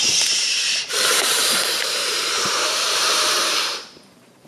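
Steady hissing noise that cuts off suddenly about four seconds in, leaving near silence.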